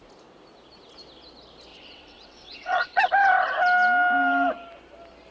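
A rooster crowing once, about three seconds in: a short rise into a long held note of nearly two seconds that then drops away. Small birds chirp before it.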